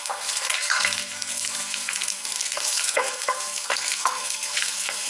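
Sliced onion sizzling in hot oil in a wok, with a spatula clicking and scraping against the pan as the onion is stirred.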